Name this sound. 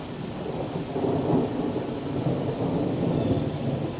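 thunder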